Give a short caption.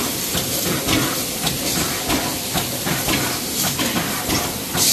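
Factory machinery running: a dense clatter of rapid metallic clicks.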